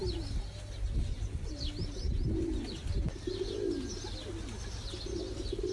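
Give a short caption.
Domestic pigeons cooing over and over, short low rolling calls one after another.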